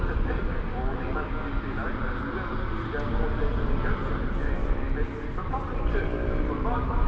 British Motorcycle Grand Prix 2018 ... moto one ... free practice three ... maggotts ... lavalier mics clipped to sandwich box ...